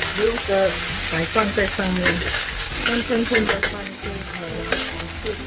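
Metal spatula stirring and tossing fried rice in a stainless steel wok, scraping against the pan over a light sizzle, with a few sharp clinks about three and a half seconds in.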